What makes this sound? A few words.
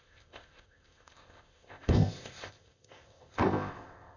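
wooden slab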